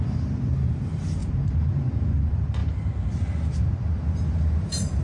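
Low, steady background rumble, with a faint sharp click about three seconds in and another near the end.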